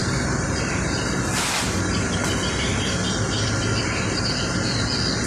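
Steady background noise with faint insect-like chirping, and one short rustle about one and a half seconds in.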